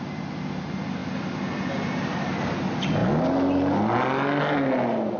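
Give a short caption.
Supercar engines revving in slow city traffic, the engine pitch rising and falling several times over a steady wash of traffic noise.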